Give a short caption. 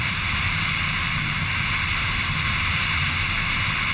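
Steady road and engine noise of a car driving along a sealed country road, heard from inside the car: a constant low rumble under an even hiss, with no change in pace.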